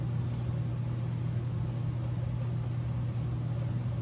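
A steady low mechanical hum with a faint hiss over it, unchanging throughout.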